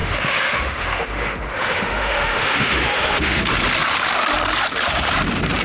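Wind blowing on the microphone, a steady hiss over a low rumble that builds louder through the middle.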